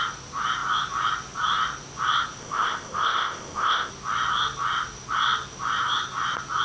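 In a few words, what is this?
frog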